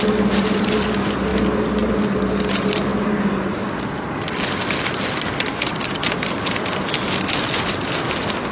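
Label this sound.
hedgehog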